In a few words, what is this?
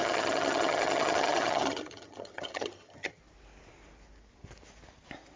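sewing machine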